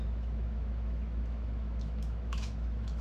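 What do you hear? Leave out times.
Eating at a table: bites and chewing with a few sharp clicks and crisp crunches.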